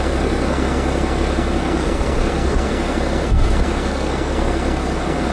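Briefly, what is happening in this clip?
BMW 530d's 3.0-litre straight-six diesel idling steadily, heard through the open driver's door.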